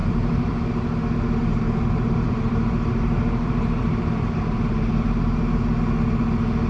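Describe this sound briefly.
Diesel Tilt Train's diesel engines idling steadily while the train stands in a passing siding, a constant hum of several low pitched tones.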